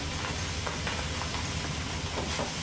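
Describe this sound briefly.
Food sizzling and frying in a wok over a high gas flame, with a steady rumble under the hiss, as a chef stir-fries.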